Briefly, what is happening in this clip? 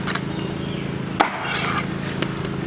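Scattered knocks on a wooden block.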